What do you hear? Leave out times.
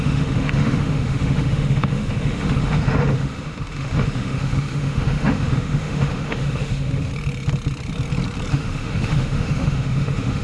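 Mountain bike ridden along a trail, heard from an action camera on the bike or rider: tyres rolling over the surface, the bike rattling, and wind on the microphone.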